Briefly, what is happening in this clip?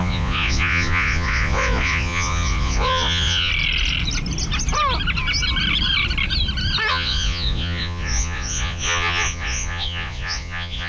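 Many small birds chirping and singing together.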